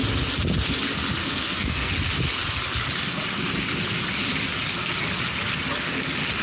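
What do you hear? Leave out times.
Raw bacon strips sizzling on a hot Blackstone flat-top griddle, a steady hiss.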